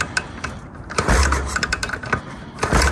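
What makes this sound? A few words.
motorcycle kickstart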